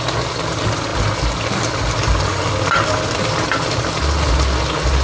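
Broccoli florets being spooned from a glass dish into a pan of simmering tomato sauce, over a steady sizzle, with one sharp tap of the spoon about three seconds in.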